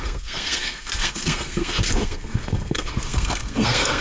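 Irregular knocks and scrapes of boots on rock as someone clambers through a mine tunnel, the loudest knock about two seconds in, with a short grunt near the end.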